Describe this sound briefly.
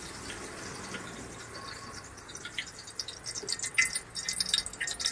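A hand beats gram-flour batter in a steel bowl, with scattered light taps and squelches.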